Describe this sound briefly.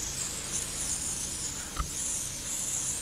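Garden hose spray nozzle hissing steadily as its jet of water sprays onto a car's wet paintwork.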